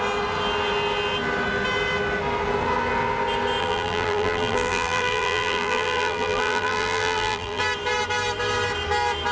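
Many car horns honking at once, overlapping and almost unbroken, over passing traffic, with a few short breaks near the end: a celebratory motorcade of football fans.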